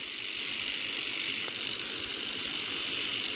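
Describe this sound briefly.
Electric toothbrush buzzing steadily while held against tomato flowers, shaking them to release pollen the way a bee's buzz does.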